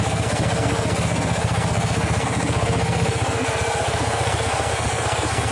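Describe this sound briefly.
Boat engine running steadily under way, heard from on board the boat.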